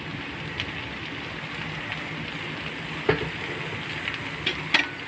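Jackfruit pieces and spice paste frying in a kadai: a steady sizzle with a few sharp clicks, the loudest about four and a half seconds in.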